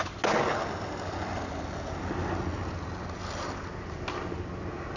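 Skateboard landing a flip trick with one sharp clack about half a second in, then the wheels rolling steadily over pavement with a few faint ticks.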